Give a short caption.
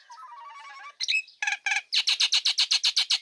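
Female common myna singing a varied, fast string of whistles, slurred notes, clicks and harsh chatter.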